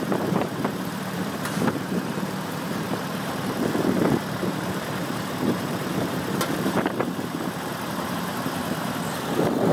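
Tractor engine running steadily, heard from the seat, with a few short rattles and knocks.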